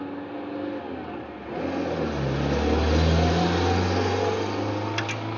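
A car passing in the street, its engine and tyre noise swelling to a peak about three seconds in and then fading away. Two sharp clicks and a short high chirp come near the end.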